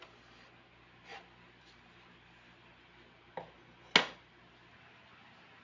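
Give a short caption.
Small clicks and light knocks of miniature kitchen things being handled.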